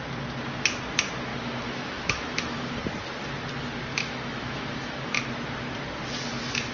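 Steel combination wrench clicking and clinking against the camshaft bearing cap bolts of a cylinder head as the bolts are turned, about eight sharp clicks at uneven intervals. A steady fan hum runs underneath.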